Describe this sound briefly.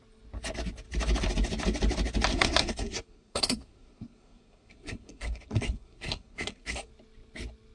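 Steel chisel paring and scraping wood inside the throat of a wooden hand-plane body.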